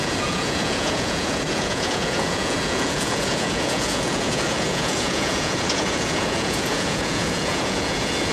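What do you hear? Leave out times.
CSX freight train of hopper cars rolling past: a loud, steady rumble of steel wheels on the rails with a clickety-clack of wheels over joints.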